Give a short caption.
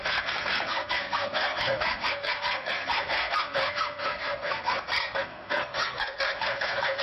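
Roll forming machine running, with metal strip being drawn through the steel forming rollers: a loud, high-pitched rapid rasping and squealing.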